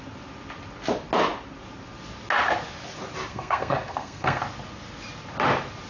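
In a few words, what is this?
vegetable slicer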